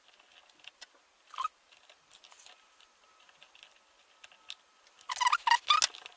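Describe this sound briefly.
Sparse small clicks and light scrapes of needle-nose pliers and fingers working a thin steel cable through the plastic guides of a boot's BOA lacing mechanism.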